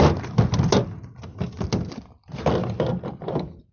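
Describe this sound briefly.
Hard plastic lids and egg trays of a Gaun roll-out chicken nesting box being handled and forced together: repeated knocks and clattering.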